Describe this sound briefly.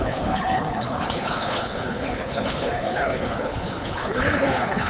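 A basketball bouncing on a gym floor during live play, mixed with players' shouts and voices, all ringing in a large echoing gym.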